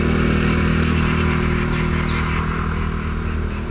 沙坑農路, Hengshan Township - birds sound
birds sound, Morning in the mountains, Insects sound, Binaural recordings, Sony PCM D100+ Soundman OKM II